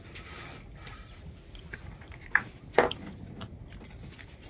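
Papers rustling as they are handled on a wooden table, with two sharp knocks from a hand stamp about two and a half and three seconds in.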